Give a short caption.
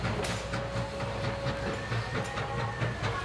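Passenger coaches rolling past and away: a steady low rumble of steel wheels on the rails, with the wheels ticking over the rail joints.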